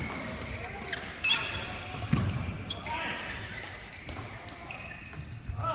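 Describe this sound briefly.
Badminton play in a large hall: rackets striking a shuttlecock in sharp clicks, repeated throughout, with thuds of players' feet on the court.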